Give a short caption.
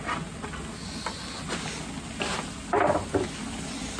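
Metal spatula striking and scraping on a gas grill's steel griddle plate while mixing meat, onions and cheese.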